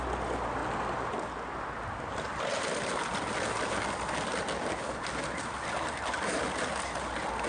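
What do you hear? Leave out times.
Plastic streamers on a ring-sport decoy's stick rustling and swishing as he shakes them at a biting dog.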